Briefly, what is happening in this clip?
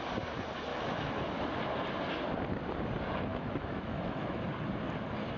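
Avro Vulcan bomber's four Rolls-Royce Olympus turbojets running in flight: a loud, steady jet noise as the aircraft passes overhead.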